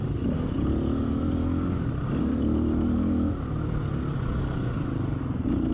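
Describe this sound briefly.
Off-road motorcycle engine running hard under constantly changing throttle, its pitch rising and falling as the rider works through a woods race trail, briefly easing off now and then.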